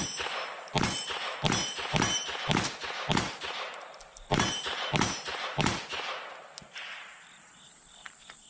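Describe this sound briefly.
.22 rimfire Chiappa 1911-22 pistol firing: one shot, a few scattered quieter cracks.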